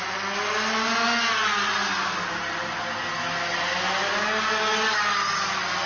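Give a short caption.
Small minibike engines running laps, their pitch rising and falling as the riders accelerate and ease off.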